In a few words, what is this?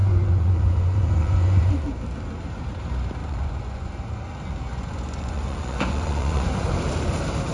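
garbage truck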